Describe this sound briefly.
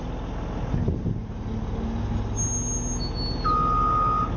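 Caterpillar 980K wheel loader's C13 diesel engine running.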